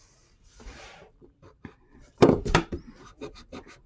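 Pencil scratching on paper as lines are drawn, with two loud sharp knocks about two and a half seconds in and a run of lighter clicks after them.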